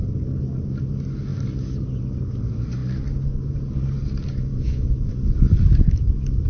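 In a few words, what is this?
rumble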